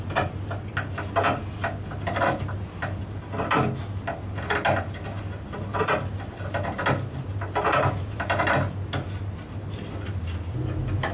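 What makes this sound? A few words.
clicks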